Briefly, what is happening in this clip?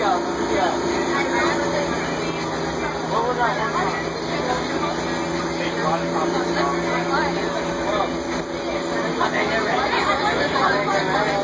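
Crown Supercoach Series II bus engine running under way.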